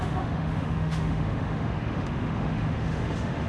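Steady low rumble of city traffic, with faint voices of people nearby and a few small clicks.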